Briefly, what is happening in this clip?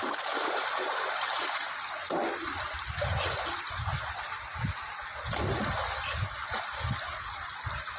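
Shallow stream running over stones, with water sloshing as a metal basin is dipped and rinsed in it and a couple of sharper splashes.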